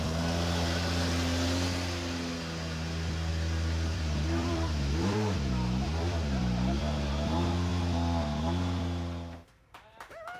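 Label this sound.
rally car engine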